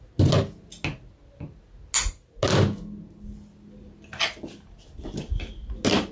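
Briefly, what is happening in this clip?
A string of sharp clicks and knocks from craft materials being handled and set down on a tabletop.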